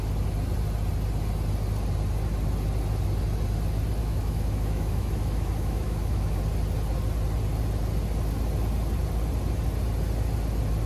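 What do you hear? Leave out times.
Cessna 182's piston engine and propeller droning steadily, heard from inside the cabin in flight.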